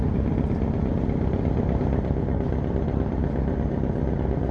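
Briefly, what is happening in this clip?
A boat's engine running steadily with a low rumble.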